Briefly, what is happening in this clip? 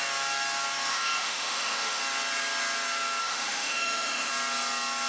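Walkera M120D01 micro RC helicopter spooling up.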